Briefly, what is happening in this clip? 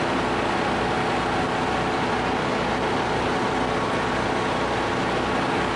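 Fire engine's diesel engine idling steadily close by.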